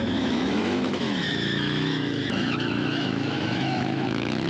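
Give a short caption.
Harley-Davidson V-twin motorcycles revving hard through burnouts and donuts. The engines rise and fall in pitch again and again over the screech of spinning rear tyres.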